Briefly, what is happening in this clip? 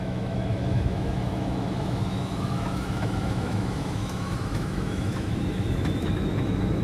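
Flight-deck noise of a DC-9-14's Pratt & Whitney JT8D turbofan engines.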